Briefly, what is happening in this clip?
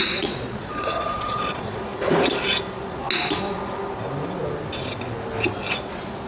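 Oil pump being worked to force new gear oil through a hose into a rear differential.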